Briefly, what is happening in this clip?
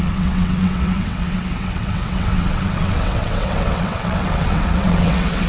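Steady low mechanical hum, like a motor running.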